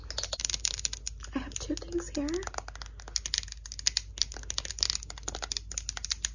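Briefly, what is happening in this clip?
Rapid, irregular clicking and tapping of long acrylic nails on makeup packaging: a gold-capped bottle and a concealer tube being handled and tapped.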